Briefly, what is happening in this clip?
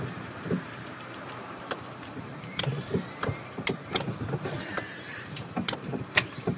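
A small bass being reeled to a small boat on a frog lure, splashing briefly at the surface.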